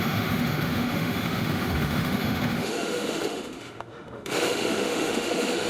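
Bingsu snow-ice machine running, shaving fine ice into a plastic cup. It runs in two stretches, with a short dip about two and a half seconds in as the next cup is filled.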